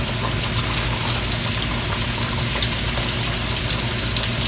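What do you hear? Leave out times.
Hot oil bubbling and sizzling steadily in a steel wok.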